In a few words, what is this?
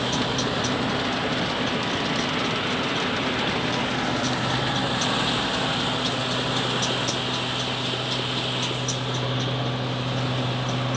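thresher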